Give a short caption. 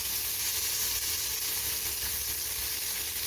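Sliced bitter gourd with tomato and onion frying in an uncovered pan, giving a steady, even sizzle as the gourd's water cooks off.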